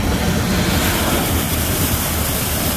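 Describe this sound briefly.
Top Gun Fireworks 'Flush It!' fountain burning: the steady hiss of its spark jet.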